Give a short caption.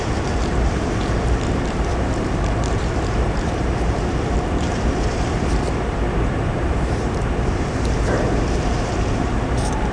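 Steady wind noise on the microphone over a continuous low rumble, with a faint steady hum running underneath.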